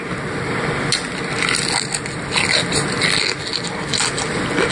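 Biting and chewing crispy Popeyes fried chicken, the breading crunching and crackling in irregular short bursts.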